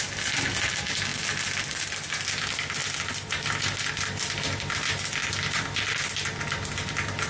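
Mustard seeds popping and curry leaves spluttering in hot sesame oil in a small iron tempering pan: a dense, irregular crackle over a low steady hum.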